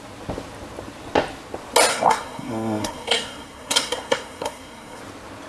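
A 12 mm ring spanner clinking on a Yamaha FZ's rear brake stay-arm bolt as the nut is worked loose: a handful of sharp metallic clinks at uneven intervals.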